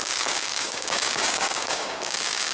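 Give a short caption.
Many New Year's fireworks going off at once, near and far: a continuous crackle with dense sharp firecracker bangs, and now and then a thin whistle from a whistling rocket.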